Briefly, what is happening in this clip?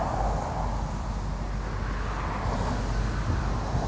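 Road traffic passing: several vehicles go by one after another, each a swelling and fading wash of tyre and engine noise, over a low rumble of wind on the microphone.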